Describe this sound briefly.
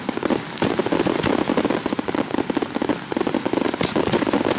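Fireworks going off without a break: a dense, continuous crackle of many rapid small bangs, loud throughout.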